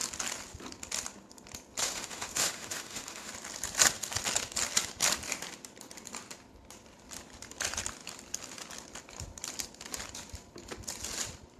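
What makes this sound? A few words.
foil wrapping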